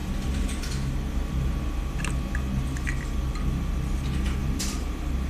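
A few light clicks and taps as a light-up LED cup is handled and set down on a table beside a glass of water, with one sharper click near the end, over a steady low hum.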